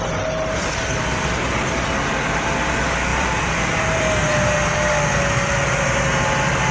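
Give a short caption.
Farm tractor's diesel engine running steadily under load while pushing soil with a front blade, with a whining tone that wavers in pitch.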